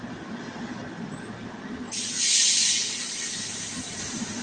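Commuter train standing at a station platform with a steady low hum, and a loud burst of hissing compressed air about two seconds in that lasts under a second: an air release from the train's pneumatic brake system.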